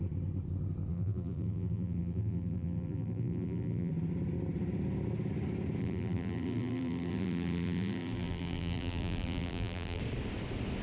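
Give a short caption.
John Deere super stock pulling tractor's turbocharged diesel engine running steadily.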